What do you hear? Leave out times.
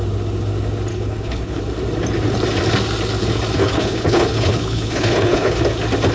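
Heavy diesel construction machine's engine running steadily under load.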